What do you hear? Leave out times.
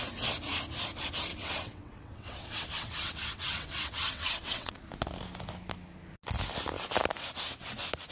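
Hand upholstery brush with a wooden handle scrubbing a fabric sofa cushion in quick back-and-forth strokes, with a few brief pauses.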